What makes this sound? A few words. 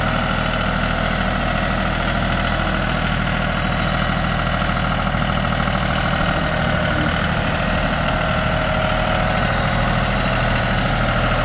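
tractor engine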